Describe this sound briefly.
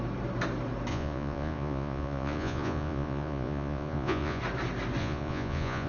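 Steady hum of kitchen ventilation, with light clicks and knocks of the baker handling things at the oven.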